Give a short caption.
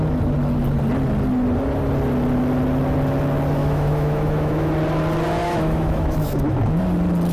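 A Volkswagen GLI touring race car's engine running hard, heard from inside the cockpit as a loud, steady drone.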